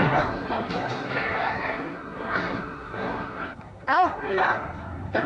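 Men shouting over one another in a hard-walled stairwell, with heavy thuds of a door banging. A loud shout breaks out about four seconds in.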